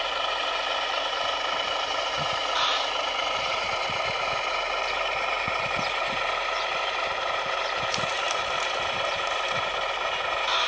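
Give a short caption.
Radio-controlled model construction machines running.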